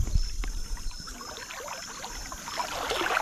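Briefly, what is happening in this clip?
Shallow river water splashing and sloshing, with a few dull low thumps.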